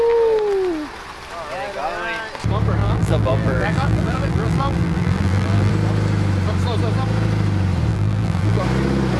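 Mitsubishi Lancer Evolution's engine idling with a deep, steady note as the car is eased slowly onto a trailer; it dips and picks up again near the end. Before it, a loud steady two-note tone falls away after about a second and a half.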